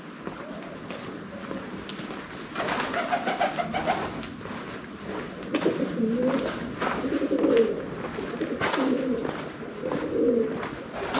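Pigeons cooing, in two spells of low, wavering coos starting about two and a half seconds in, with a few scattered sharp taps.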